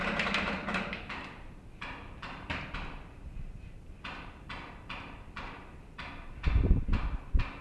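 Paintball markers firing, a run of sharp pops about two to three a second echoing through a large hall, with heavy thumps about two-thirds of the way in and a louder burst near the end.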